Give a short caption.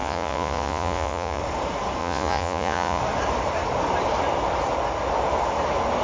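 Hamburg S-Bahn class 472 electric multiple unit heard from inside the car while running along the line: steady running and track noise, with an electric motor whine slowly rising in pitch.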